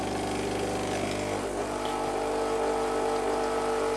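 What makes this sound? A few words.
espresso machine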